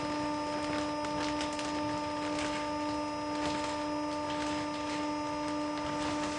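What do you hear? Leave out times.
Steady electric hum of a straw pet pack baler's electric motor running, one clear tone with evenly spaced overtones.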